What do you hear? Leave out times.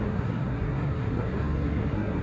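Steady cabin noise of an Airbus A320 in flight, heard from a window seat: an even drone of the engines and rushing air, strongest low down, with no change in level.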